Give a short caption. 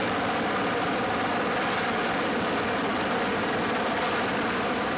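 Sikorsky S-64 Skycrane heavy-lift helicopter flying overhead with a shipping container slung beneath it on a long line: loud, steady rotor and turbine noise with a thin high whine, unchanging throughout.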